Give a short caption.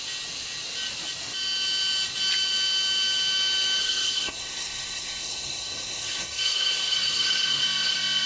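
Vertical milling machine cutting a rounded edge on a metal plate with an end mill, the workpiece turned on a rotary table.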